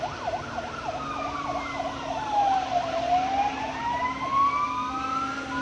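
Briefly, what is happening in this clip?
Several emergency-vehicle sirens sounding together as the vehicles approach.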